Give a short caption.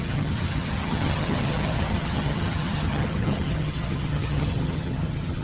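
Wind rushing over the microphone on a moving motorboat, over the steady drone of the boat's motor and water rushing past the hull.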